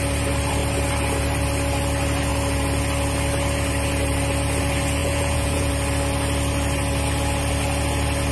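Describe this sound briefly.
Gold washing plant machinery (water pumps and rotating trommel) running: a steady hum with a constant tone and an even hiss, unchanging throughout.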